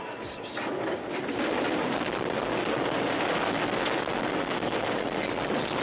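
Car running off the road and across rough grassy ground: a loud, dense rumble and rattle of tyres and body over uneven ground that swells about a second in and carries on.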